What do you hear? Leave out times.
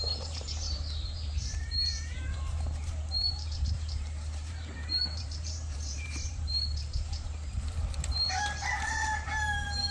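Farmyard sounds.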